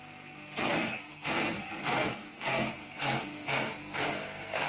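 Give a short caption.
Small electric forage chopper running with a steady hum.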